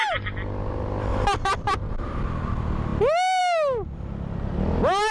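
Motorcycle engine and wind noise while riding. Over it come a few short, high-pitched calls that rise and fall in pitch, the longest about three seconds in.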